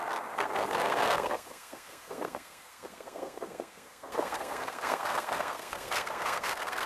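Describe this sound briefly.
Wind buffeting the microphone in uneven gusts.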